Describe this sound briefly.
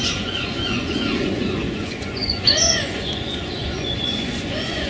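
Small garden birds chirping and trilling, several short calls overlapping.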